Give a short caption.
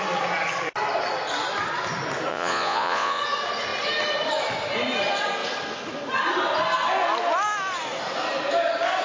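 Live basketball game sound in a gym: the ball bouncing on the hardwood, sneakers squeaking, and players and spectators calling out and talking.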